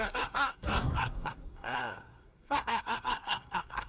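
A man laughing in two runs of quick, rhythmic bursts, with a longer drawn-out vocal sound between them.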